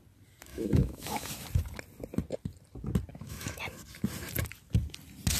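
Irregular soft knocks and rustles from a phone being handled and jostled against clothing and cardboard inside a box, with a louder rustle near the end.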